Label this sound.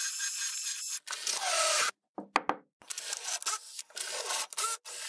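cordless drill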